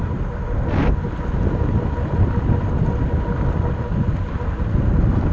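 Wind buffeting the microphone and tyre rumble from a Rad Power Bikes RadMini electric fat-tyre bike ridden along a dirt road, with a faint steady whine underneath. A short hiss comes about half a second in.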